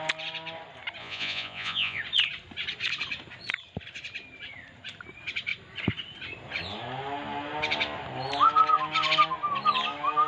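Many small birds chirping and twittering in quick, high notes. From about six and a half seconds in, lower held tones with a wavering top note join them.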